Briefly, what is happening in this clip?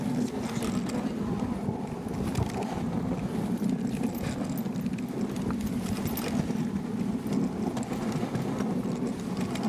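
Dog sled running over a packed snow trail: a steady scraping rumble from the runners, with frequent small knocks and rattles from the sled.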